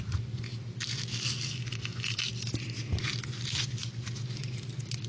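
Irregular crinkling and crackling of a chocolate egg's foil wrapper being handled and peeled off the melted chocolate, over a steady low hum.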